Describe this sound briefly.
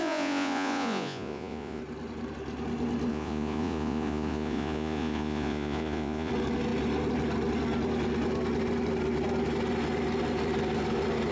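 Drag-racing motorcycle engine held at high revs during a burnout.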